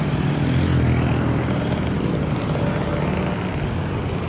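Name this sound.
road traffic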